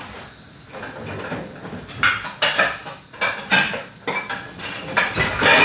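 Metal pans and lids clattering and clanking while someone rummages through a cookware drawer to pull out a pan lid. The clanks come irregularly, and the loudest cluster is near the end.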